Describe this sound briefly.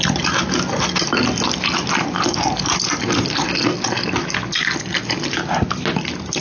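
Close-miked eating sounds: a spoon scooping rice mixed with budae-jjigae stew from a ceramic bowl, and wet chewing with many small sticky clicks and smacks throughout.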